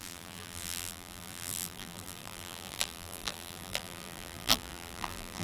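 Handling noise: soft rustling at first, then a handful of sharp clicks and light knocks, the loudest about four and a half seconds in.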